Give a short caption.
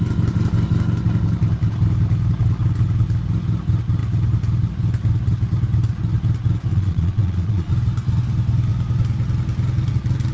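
Honda VFR1200's V4 engine starting through a Delkevic carbon slip-on muffler.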